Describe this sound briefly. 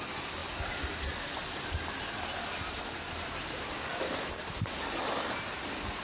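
Forest insects droning in one steady, high-pitched whine.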